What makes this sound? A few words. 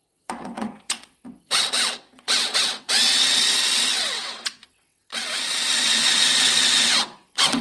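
cordless drill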